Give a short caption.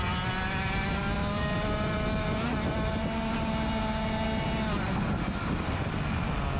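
100cc two-stroke racing kart engine at full throttle.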